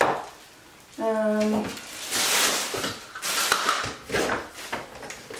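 Small bathroom items knocking and clattering together and rustling as they are handled and packed into a bag, in irregular bursts, with a click just after the start.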